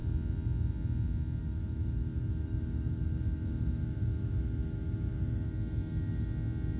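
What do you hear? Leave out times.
Airliner's engines heard from inside the cabin during the climb after take-off: a steady low roar with several constant hum tones above it.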